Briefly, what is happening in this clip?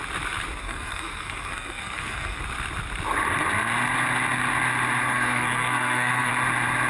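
Brushless outrunner electric motor (Exceed RC Rocket 3015-1200kv) turning a 9x4.5 APC propeller, heard with wind noise on the wing-mounted camera.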